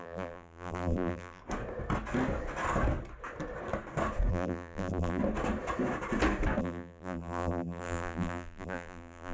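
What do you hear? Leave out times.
Utility knife cutting and scraping through an extruded polystyrene (Styrodur) foam board in irregular strokes, mixed with low knocks and rubbing as the foam board is handled. Picked up by an overloaded camera microphone.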